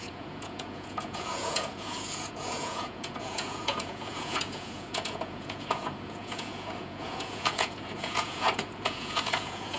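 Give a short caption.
Pencil scratching and rubbing on the wood of a piano pinblock in short, irregular strokes, marking out a profile line.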